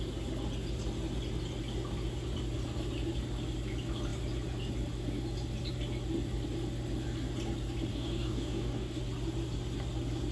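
Saltwater reef aquarium running: a steady trickle of circulating water over a constant low pump hum.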